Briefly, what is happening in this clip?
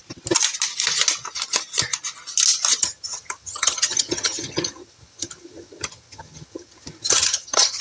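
A small square of metallic foil paper being folded and creased by hand: irregular crinkling and crackling with sharp little clicks, coming in clusters with short pauses between folds.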